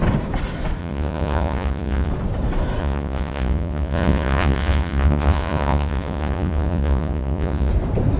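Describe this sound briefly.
A runner's footsteps, a steady rhythm of thuds, heard through a head-mounted camera that jolts with each stride.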